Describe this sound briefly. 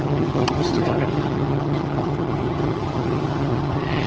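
A steady low mechanical hum.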